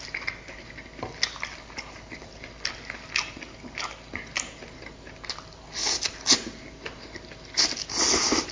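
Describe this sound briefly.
Close-up chewing and slurping of rice vermicelli noodles, with many small wet clicks of the mouth.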